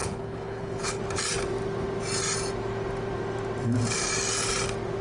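Thin welded sheet steel handled in leather welding gloves and slid over a metal workbench: a sharp click just after the start, then about four short scrapes, the longest near the end.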